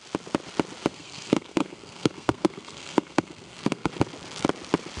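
Fireworks going off: an irregular run of sharp bangs, several a second, over a crackling hiss that grows toward the end.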